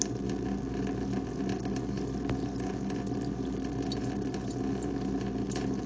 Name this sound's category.
Sound effects > Objects / House appliances